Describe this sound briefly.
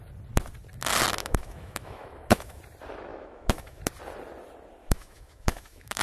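Fireworks salute battery firing: a long, irregular series of loud, sharp bangs.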